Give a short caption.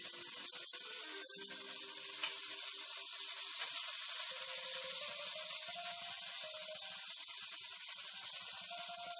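Floured chicken breast pieces shallow-frying in hot oil in a metal pan, a steady sizzle.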